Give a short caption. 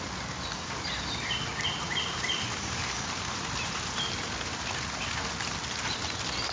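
Light rain falling on a pond, an even hiss.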